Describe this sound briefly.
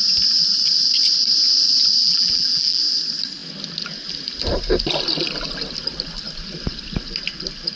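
Underwater sound on a rebreather wreck dive.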